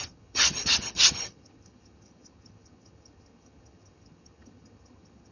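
A few scratchy handling sounds in the first second and a half. Then the faint, quick, even ticking of a running antique Jürgensen-style pocket watch movement, a sign that it is working.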